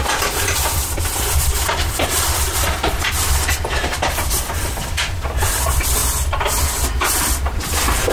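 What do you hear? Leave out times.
Lacquer roller on an extension pole working wet floor lacquer over a wooden herringbone parquet floor, with footsteps on the wood: faint, irregular clicks and ticks throughout.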